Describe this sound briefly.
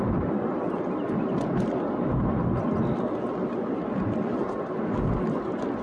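Steady road and engine noise inside the cabin of a car driving at moderate speed, with a few brief low thumps.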